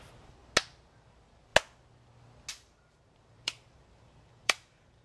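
Slow, sharp hand claps: five single claps about a second apart, then two in quick succession near the end.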